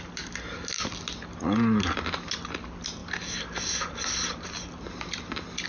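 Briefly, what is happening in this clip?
Close-up eating sounds of a person chewing rice and goat meat.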